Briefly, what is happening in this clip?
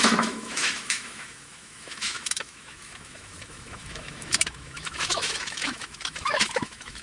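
Hands handling the insulated lead wires at an electric motor's terminal box.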